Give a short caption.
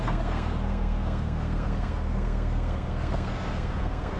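Tour boat's motor running steadily as the boat moves, with wind buffeting the microphone and water washing along the hull.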